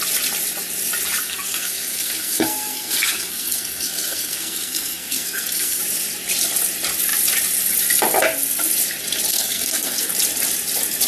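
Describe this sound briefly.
Kitchen tap running into a stainless steel sink, the water splashing over an Instant Pot lid and its silicone sealing ring as they are rinsed. A few knocks sound against the sink.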